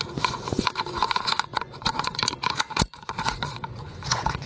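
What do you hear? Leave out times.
Yamaha YZF-R1's inline-four engine running low and steady.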